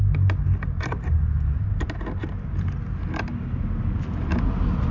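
Pliers working the crank bolt on a Pelican Hydryve II kayak pedal drive as it is tightened: irregular metal clicks and ticks, roughly one every half second to second, over a low rumble.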